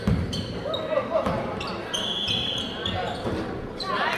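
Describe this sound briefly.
Basketball game in a gymnasium: a ball bouncing on the hardwood floor with many short knocks, with voices echoing in the large hall.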